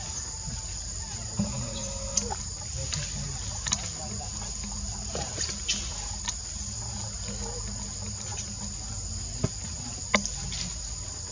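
A steady, high-pitched drone of an insect chorus, with a few faint, scattered clicks and taps.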